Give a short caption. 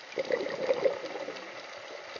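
Scuba diver breathing through a regulator underwater.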